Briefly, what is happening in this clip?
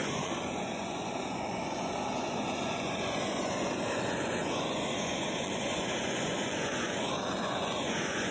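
A heat tool blowing a steady, loud rushing hiss onto a solder-seal ring terminal, with a whooshing that repeatedly rises and falls. It is shrinking the connector's tubing and melting its solder ring onto the wire.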